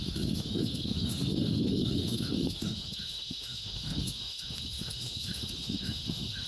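Steady, high-pitched chorus of insects, with a faint chirp repeating a few times a second, over low rumbling noise that is heaviest in the first three seconds.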